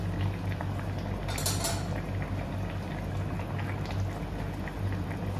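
Fish curry bubbling at a steady boil in a steel kadai over a gas burner, with a low steady hum under the bubbling. A brief metallic scrape of the steel ladle on the pan a little under two seconds in.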